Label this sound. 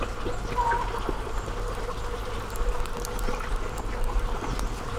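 poultry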